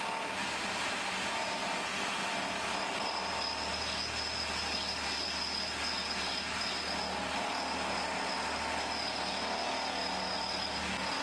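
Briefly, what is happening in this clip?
Milling machine running with an end mill cutting into a brass block: a steady motor and cutting noise, with a high whine that comes and goes as the cut proceeds.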